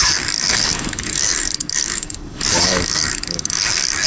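Spinning reel ratcheting in a repeating, high-pitched clicking while under load from a hooked king salmon.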